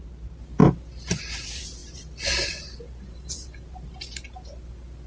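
A single sharp click about a second in as a shower diverter part is set down on a stone surface, otherwise near silence with a couple of faint breaths.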